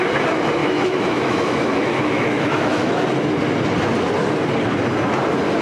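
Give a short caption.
A heavy freight train approaching and passing. First come steady high ringing tones that grow louder as it draws near.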